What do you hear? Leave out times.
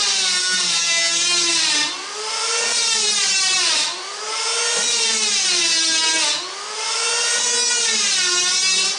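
Handheld electric power planer running with a steady high whine.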